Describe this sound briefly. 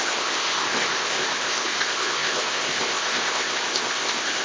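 Shallow stream running over rocks, a steady, unbroken rush of water, with a few faint clicks over it.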